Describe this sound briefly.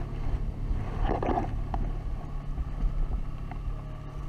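A boat motor running steadily with a low, even hum. Handling noise from a camera and its clamp mount being adjusted.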